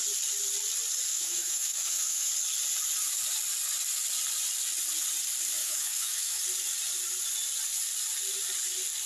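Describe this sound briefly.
Potatoes and tomato masala sizzling in oil in a wok, fried until the oil has separated from the spices.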